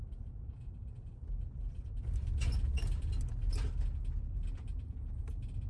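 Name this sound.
pickup truck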